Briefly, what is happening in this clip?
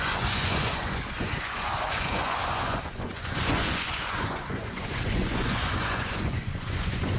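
Wind buffeting the microphone of a skier's action camera at speed, a constant low rumble, with swelling hiss of skis carving on packed snow through the turns of a giant slalom run.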